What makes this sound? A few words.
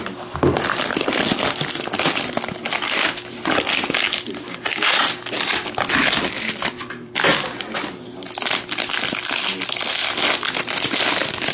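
foil wrapper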